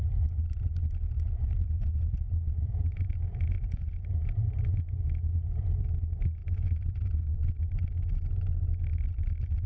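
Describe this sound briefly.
Wind rumbling steadily on the microphone of a camera riding on a cyclocross bike, over tyre noise on a dirt trail and frequent small clicks and rattles from the bike.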